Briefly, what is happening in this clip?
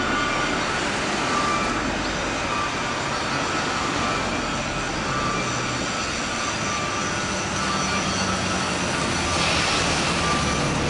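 Steady outdoor din of vehicle traffic and shipyard machinery, with engines' low hum rising and falling and a faint, repeating beep.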